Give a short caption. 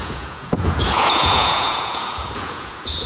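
Squash rally: sharp knocks of the ball against the rackets and the court walls, with several short high squeaks of court shoes on the wooden floor.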